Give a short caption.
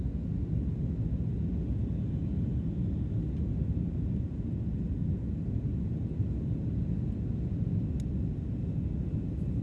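Airbus A330-300 cabin noise at a window seat during the climb after takeoff: a steady low rumble of the jet engines and rushing air.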